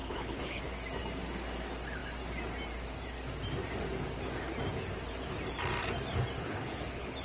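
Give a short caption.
An insect's steady, high-pitched trill, unbroken throughout.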